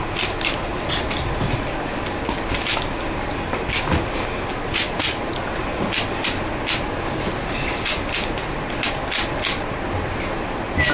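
A 3x3 Rubik's-style puzzle cube being turned by hand: irregular, sharp plastic clicks as its layers are twisted, about twenty of them scattered through, some in quick pairs.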